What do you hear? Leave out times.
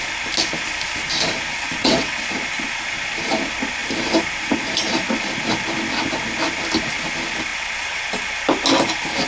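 Hand screwdriver backing out the screws that hold a minifridge's wire condenser coil.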